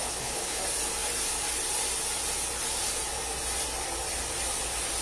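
Handheld hair dryer blowing steadily at close range: a constant rushing hiss of air that does not change.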